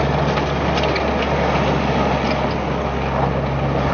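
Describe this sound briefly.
Mustang MTL20 compact track loader's diesel engine running steadily under varying load as the machine drives and turns on gravel on its rubber tracks.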